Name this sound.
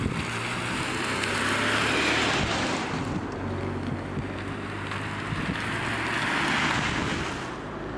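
car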